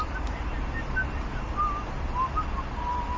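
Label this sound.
traffic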